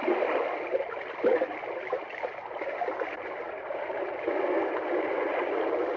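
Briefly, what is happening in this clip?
Underwater water sound: bubbling and gurgling with many small pops and squeaks.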